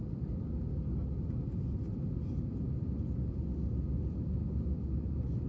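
Airbus A320-200 airliner's steady low rumble of engines and airflow, with a faint steady hum over it.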